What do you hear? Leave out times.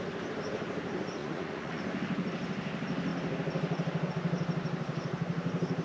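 Steady rain in a garden with insects chirping in a fast, regular pattern.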